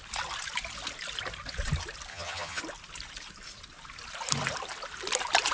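Seawater trickling and lapping among the rocks, a steady faint splashing hiss with small ticks, and a brief low thump about one and a half seconds in.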